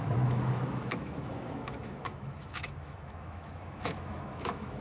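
Several sharp plastic clicks and knocks as wiring harness connectors are handled and unplugged in the engine bay, over a low steady hum.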